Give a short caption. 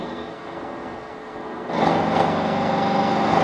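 Milling machine running with its cutter trimming the steel teeth of a 1952 Bentley starter ring gear on a rotary table: a steady machine whine with several tones.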